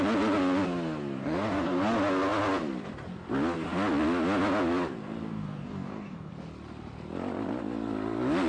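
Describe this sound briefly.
Dirt bike engine heard up close from a helmet camera during a motocross lap, revving up and dropping in pitch over and over as the rider works the throttle and gears, with short lulls where the throttle is rolled off.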